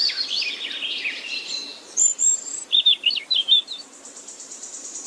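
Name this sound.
birds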